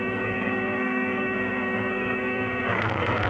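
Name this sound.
model plane motor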